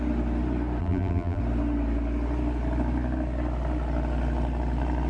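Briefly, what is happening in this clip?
Audi R8 V10 Spider's 5.2-litre V10 just after a cold start, running at a steady, loud fast idle.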